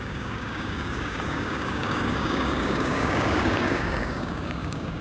Soundscapes > Urban
Audio of car passing by. Location is Tampere, Hervanta. Recorded in winter 2025. No snow, wet roads, not windy. Recorded with iPhone 13 mini, using in-built voice memo app.